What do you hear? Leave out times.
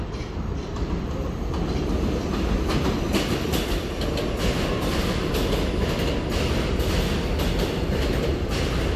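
An R68A New York City subway train running into an elevated station.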